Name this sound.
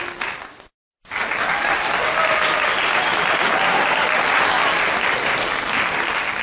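applause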